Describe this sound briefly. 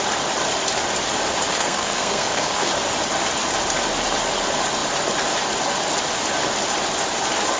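Steady, even rain falling on leaves and a water surface, with a few slightly louder single drops standing out.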